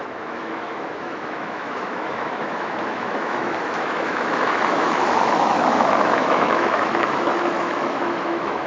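A car passing from behind on a stone-paved street, its tyre noise swelling to a peak about halfway through and fading as it drives on ahead.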